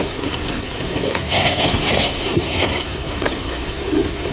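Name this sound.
rustling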